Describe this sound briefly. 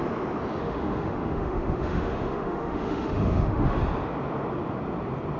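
Wind rumbling on a chest-mounted camera's microphone over the wash of the sea on a beach, with a few short clicks and knocks.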